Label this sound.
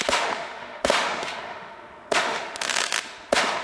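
firework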